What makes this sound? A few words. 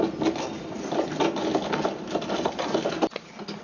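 table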